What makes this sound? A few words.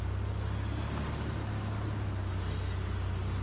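SUV engine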